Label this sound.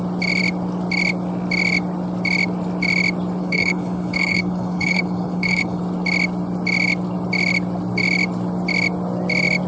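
tree cricket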